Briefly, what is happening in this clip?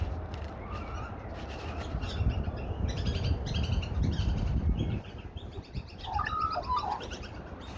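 Australian magpies calling.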